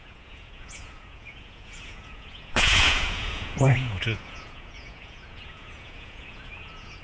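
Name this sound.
air rifle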